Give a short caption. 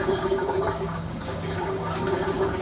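Front-loading washing machine tumbling wet laundry at low speed: water sloshing in the drum over a motor hum that comes and goes, well before the spin.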